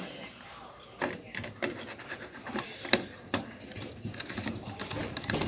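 Plastic smoke detector head being handled and fitted onto its ceiling base: a run of irregular sharp plastic clicks and ticks, the loudest about two and a half seconds in.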